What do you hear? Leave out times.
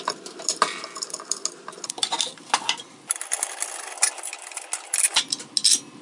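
Unboxing handling noise: cardboard packaging rustling and tearing, with many sharp clicks and knocks as a DeWalt DWE575 circular saw and its parts are handled and set down on a board.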